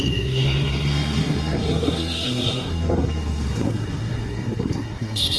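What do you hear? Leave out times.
Auto-rickshaw's small engine running steadily while crawling through city traffic.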